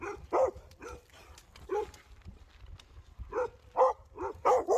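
A dog barking repeatedly, with single barks spaced out at first, then a quick run of barks, about three a second, near the end.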